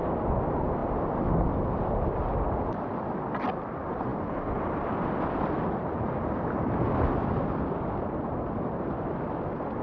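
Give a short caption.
Whitewater rapids rushing and splashing around a kayak, picked up close on an action camera as a loud, dense rumble.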